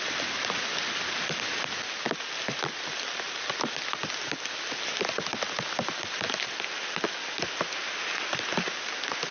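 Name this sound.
bow saw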